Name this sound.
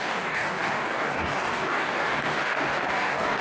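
audience applause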